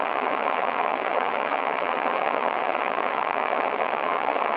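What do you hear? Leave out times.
Small waterfall on a rocky stream, water splashing steadily over the rocks into a shallow pool.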